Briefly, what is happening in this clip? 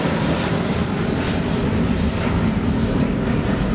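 Boeing 737-900ER's twin CFM56-7B turbofan engines at takeoff thrust as the airliner lifts off and climbs out.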